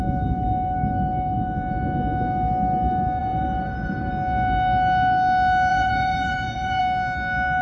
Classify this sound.
Soundscapes > Nature